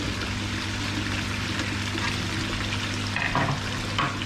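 Water pouring steadily from a wall spout into a koi pond, over a steady low electric hum from the pond's pump equipment. A couple of brief rustles come near the end.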